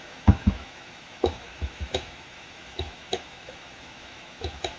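About ten faint computer mouse clicks, mostly in quick pairs of button press and release, made while painting brush strokes.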